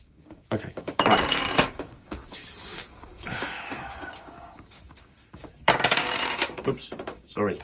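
Small metal parts clinking and rattling in two loud bursts, about a second in and again around six seconds, with softer scraping between: a small metal torch being handled in pieces.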